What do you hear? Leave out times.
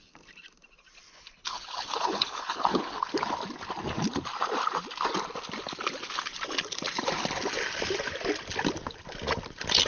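Water splashing and sloshing in irregular spells.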